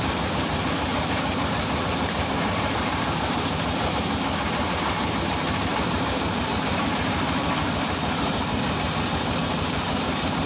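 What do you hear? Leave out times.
Motor-driven chicken feed mixing machine running steadily with a fast, even pulsing while it discharges mixed feed from its chute.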